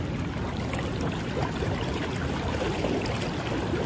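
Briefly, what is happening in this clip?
Steady rushing of a river's flowing current.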